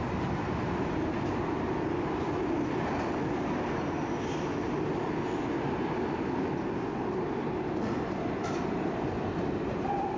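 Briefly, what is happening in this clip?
A MARTA rapid-transit train heard from inside the car while running between stations: a steady rumble of the wheels on the rails and the running noise of the car.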